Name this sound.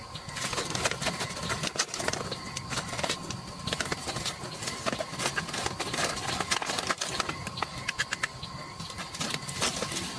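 cassava roots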